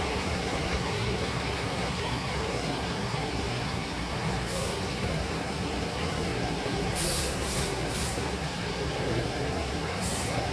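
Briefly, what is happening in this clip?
Hankyu commuter train running between stations, heard inside the car at the doors: a steady rumble from the running gear, with a few brief high hisses now and then.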